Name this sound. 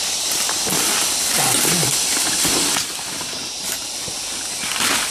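hoe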